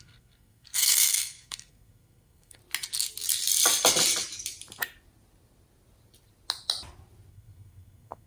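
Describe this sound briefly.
Small plastic beads being shaken and poured out of a hinged plastic toy case, rattling loudly in several spells.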